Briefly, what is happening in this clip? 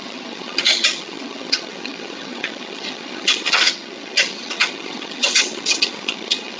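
Wrench clicking and clinking on a minibike's engine mount bolts as they are tightened.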